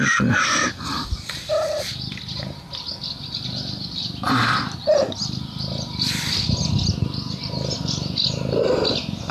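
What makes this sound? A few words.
cat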